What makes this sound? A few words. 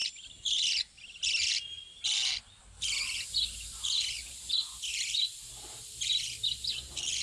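budgerigar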